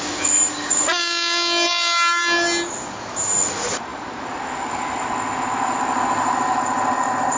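Approaching train's horn sounding one blast of a little under two seconds, its pitch shifting near the end. After a sudden cut, a steady rushing rumble of a train on the rails builds up.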